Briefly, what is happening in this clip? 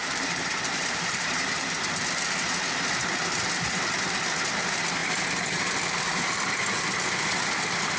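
Tube ice from a tube ice machine clattering continuously as the cylinders pour out during the harvest stage and fall onto a galvanized steel grate and into the ice below.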